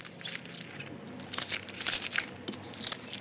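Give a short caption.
Slime being kneaded and squeezed by hand.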